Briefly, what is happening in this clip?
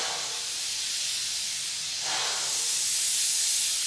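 Narrow-gauge steam tank locomotive 6A standing with steam hissing.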